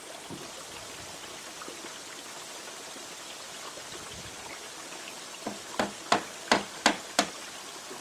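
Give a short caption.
Claw hammer driving nails into a wooden roof-edge board: two runs of about seven quick blows each.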